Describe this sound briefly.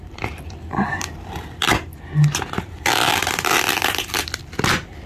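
Paper masking tape being peeled off a clear plastic Elizabethan collar.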